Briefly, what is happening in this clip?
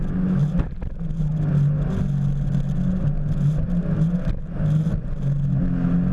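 Jet ski engine running at speed, heard from the handlebars, with the hiss of spray off the hull. The engine note dips and rises a few times as the throttle changes.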